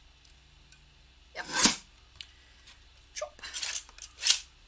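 Sliding-blade paper trimmer cutting a small strip of card: the blade carriage is run along the track and the cutting rail is lifted. There is a loud sudden burst just before two seconds in, and a shorter sharp knock near the end.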